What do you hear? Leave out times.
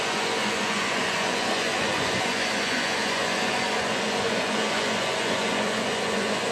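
Vapor honing blast gun spraying a slurry of water and abrasive media on compressed air inside the cabinet.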